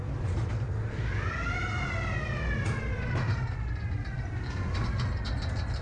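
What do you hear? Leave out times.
Ghost train car rumbling steadily along its track.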